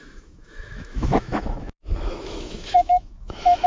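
Minelab Equinox metal detector sounding short, repeated beeps of one steady mid-pitched tone in the last second, signalling a buried metal target that reads 26. Brief rustling and handling noise comes about a second in.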